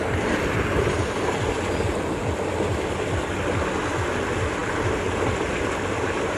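Steady rush of river water pouring through a small concrete sluice, with wind buffeting the microphone.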